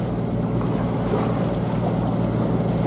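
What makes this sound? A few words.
ship engine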